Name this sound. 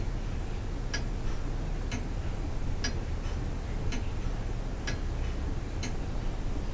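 clock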